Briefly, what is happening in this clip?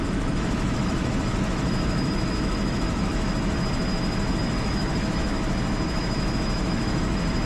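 Helicopter in flight: a steady, unchanging rotor and engine noise with a few thin whines on top, one of them high-pitched.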